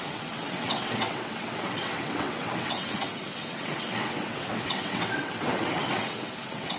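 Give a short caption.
Horizontal flow-wrap packaging machine running, with a steady clatter of small clicks.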